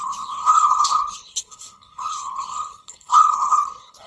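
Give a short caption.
Zebra dove (perkutut) cooing.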